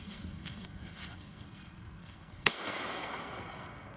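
Silver Pirate firecracker's fuse hissing as it burns, then a single sharp bang about two and a half seconds in, with an echo trailing off after it.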